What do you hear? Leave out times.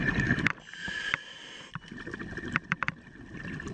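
Scuba diver breathing through a regulator underwater: stretches of bubbling, gurgling exhaled air alternate with quieter gaps in slow breathing cycles.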